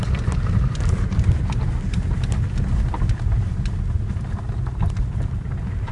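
Cabin noise of a Hyundai Creta driving slowly over a rough dirt track: a steady low rumble from the engine and tyres, with scattered small knocks and clicks as the wheels cross ruts and stones.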